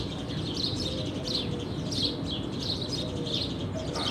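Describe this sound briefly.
Birds chirping in the trees.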